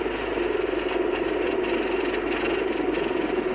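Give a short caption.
Myford ML7R lathe running while its tool takes a light facing cut across a gunmetal flywheel boss.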